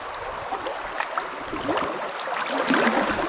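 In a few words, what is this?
canoe paddle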